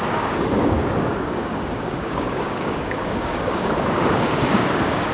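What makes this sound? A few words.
ocean waves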